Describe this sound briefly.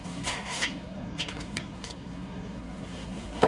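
Chef's knife slicing raw chicken thighs on a plastic cutting mat: irregular short knife taps and scrapes against the mat.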